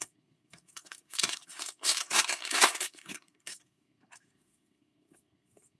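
A foil trading-card pack being torn open and crinkled by hand, about two seconds of ripping and rustling wrapper. A few light clicks and taps come before and after.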